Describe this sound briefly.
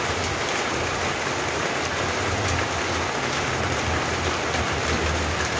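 Steady rain falling: an even hiss with scattered drops.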